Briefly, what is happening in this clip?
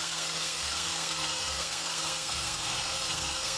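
Electric angle grinder fitted with a felt buffing wheel, running steadily with a hiss as the pad polishes a plastic-encased amulet to a shine.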